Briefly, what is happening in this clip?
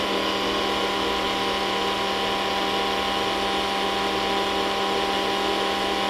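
NutriBullet personal blender running steadily, its motor blending almond milk with a green powder.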